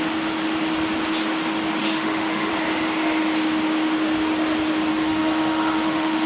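Electric pedestal fan running steadily: a constant airy noise with a steady hum.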